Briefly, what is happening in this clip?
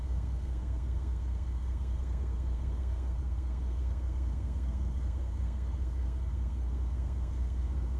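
An engine idling steadily, a constant low hum. Over it come scattered light clicks and taps as small metal parts of the track roller and its bolt are handled.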